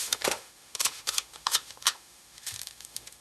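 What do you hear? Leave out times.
Paper stickers being peeled from their backing sheet and pressed onto a planner page.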